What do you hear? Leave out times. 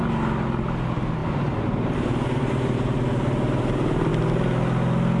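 Ford Mustang Boss 302's 5.0-litre V8 pulling hard through the gears. Its exhaust note climbs in pitch and drops back at each shift, several times over, with steady road and wind noise underneath.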